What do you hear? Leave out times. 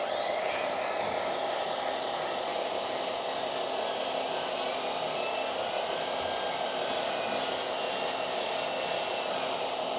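A 1/14 scale RC mobile crane's electric-hydraulic drive whirring steadily while it raises and turns a counterweight block.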